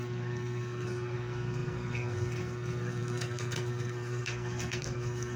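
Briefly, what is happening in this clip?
Steady low electrical hum.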